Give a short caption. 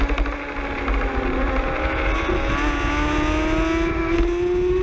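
Racing superbike engine at high revs, heard from onboard with wind noise on the microphone. Its pitch falls as the rider rolls off and downshifts into a corner.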